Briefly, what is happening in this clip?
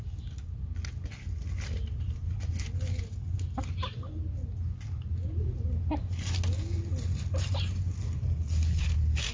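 Backyard hens clucking softly while pecking at pumpkin pieces on wood-chip mulch, with many quick taps and clicks of beaks striking the food and ground.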